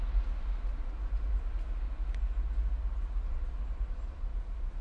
all the mornings of the ... - jan 15 2013 tue
Maribor, Slovenia, 15 January 2013